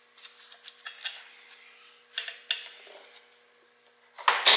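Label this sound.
welder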